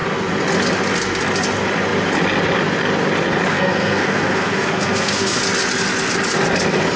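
Electric peanut-processing machine running steadily: a constant motor hum under a dense, rattling noise, with brief bursts of harsher rattle about half a second in and again about four and a half seconds in.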